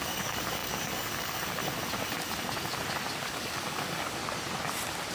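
Pan of fish soup boiling hard over a wood fire: a steady bubbling hiss.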